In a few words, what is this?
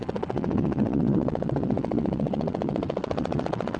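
helicopter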